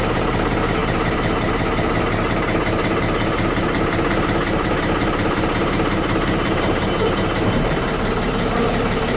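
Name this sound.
diesel engine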